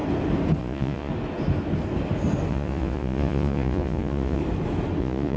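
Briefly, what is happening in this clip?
R46 subway car running at speed through a tunnel, heard from inside the car: a steady, loud rumble of wheels on rail, with occasional clacks over rail joints.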